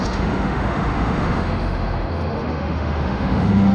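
London New Routemaster double-decker bus driving past in street traffic: engine and road noise with a steady hum that grows louder near the end as the bus comes close.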